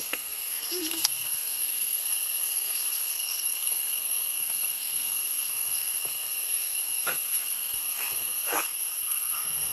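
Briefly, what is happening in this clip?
Steady insect chorus, high-pitched drones at several pitches.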